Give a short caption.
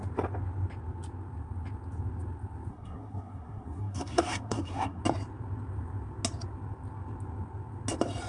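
A slotted plastic spatula scrapes and knocks against a nonstick wok and a serving plate as saucy tofu is pushed out of the wok.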